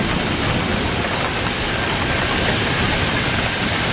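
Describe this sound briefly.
Steady hiss of rain falling, with a few faint drop ticks.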